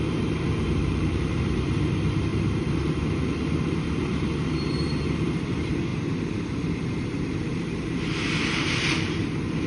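Rollback tow truck's engine running steadily as a low rumble, with several short hissing bursts in the last few seconds.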